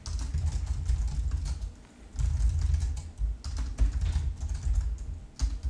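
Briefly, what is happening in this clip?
Typing on a computer keyboard: quick runs of keystrokes with a dull thud under each click, broken by short pauses.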